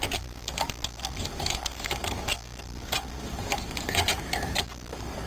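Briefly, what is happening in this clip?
Screwdriver clicking and scraping irregularly against the screws holding an IBM 5251 keyboard's control circuit board as they are loosened, a run of small sharp metallic clicks.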